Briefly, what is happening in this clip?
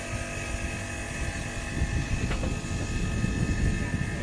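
A machine running steadily at one unchanging pitch, with wind buffeting the microphone.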